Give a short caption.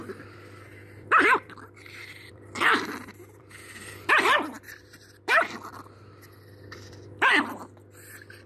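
Chihuahua barking in play at a teasing hand.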